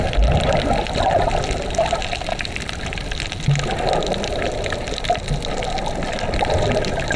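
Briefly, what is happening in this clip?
Water moving around a camera held underwater: a muffled sloshing and swishing.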